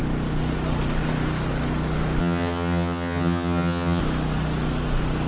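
Honda 2000 portable generator running with a steady, unchanging hum.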